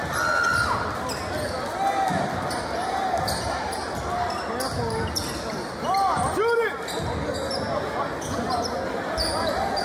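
Basketball dribbling on a hardwood gym floor, with sneakers squeaking in short chirps as players cut and move; the loudest squeaks come about five and a half and six and a half seconds in. Crowd voices murmur underneath.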